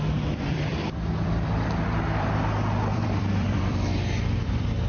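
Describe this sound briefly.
Motor vehicle engines running steadily with road traffic passing by, loud.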